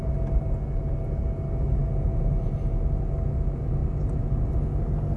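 Car driving along a sandy dirt road: a steady rumble of engine and tyres with a faint steady whine.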